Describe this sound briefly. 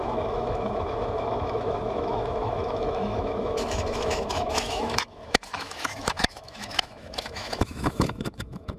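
Mountain bike on a dirt trail.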